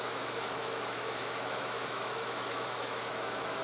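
Steady low hiss with a constant low hum in a small tiled room: room ventilation noise, with only faint soft rubbing at most.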